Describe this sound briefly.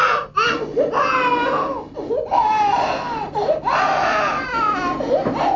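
A baby crying.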